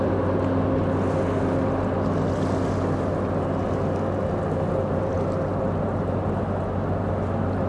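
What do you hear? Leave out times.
Steady drone of marine diesel engines, a constant low hum with an even rush of churning propeller wash over it.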